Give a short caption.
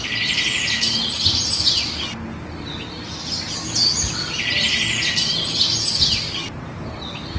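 Birdsong.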